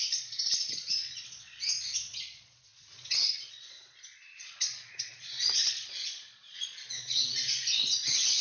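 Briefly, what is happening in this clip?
Flock of small aviary birds chattering and chirping continuously, with scattered clicks and knocks.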